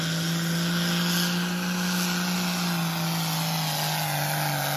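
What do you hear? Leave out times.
Pulling tractor's engine running flat out under load as it drags the weight sled, its pitch sagging and rising.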